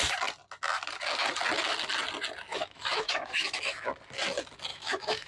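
Inflated latex modelling balloons rubbing and scraping against each other and against the hands as one is twisted and worked into the layers. This makes an irregular, continuous run of rubs and squeaks, with one sharper crack near the start.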